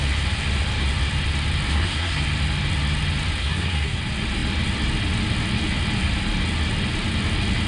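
Airbus A321neo flight-deck noise: a steady low hum and rumble of the running jet engines and aircraft systems. About four seconds in, one low tone drops out and the hum changes slightly.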